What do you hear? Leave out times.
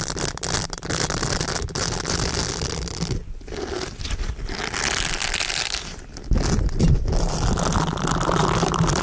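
A silicone pad rubbed and pressed against a microphone's metal grille, giving an uneven run of close, scratchy, crunchy rubbing strokes.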